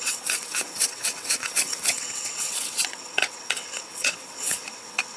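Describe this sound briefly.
Small plastic clicks and scrapes of a Nokia 1100 mobile phone's casing being put back together, with a small screwdriver turning the case screws. The clicks are scattered and sharp, a few of them louder, with light scraping between.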